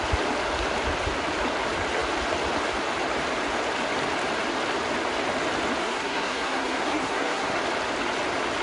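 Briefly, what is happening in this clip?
Shallow river running over rocky riffles: a steady rush of water.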